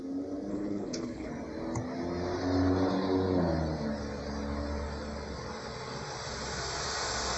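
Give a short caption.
An engine passing by.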